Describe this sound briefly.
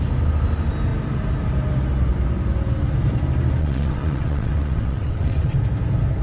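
Semi truck's diesel engine running steadily, heard from inside the cab, while the truck takes a roundabout at low speed.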